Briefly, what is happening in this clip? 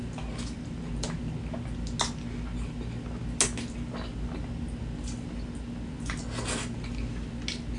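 Close-miked chewing of chicken fettuccine alfredo and garlic bread, with scattered wet mouth clicks over a steady low hum.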